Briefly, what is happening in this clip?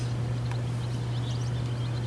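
A steady low hum.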